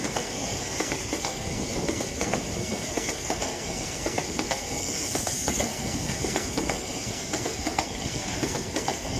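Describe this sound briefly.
Freight train of bogie tank wagons rolling steadily past over a level crossing, the wheels and bogies clattering continuously along the rails.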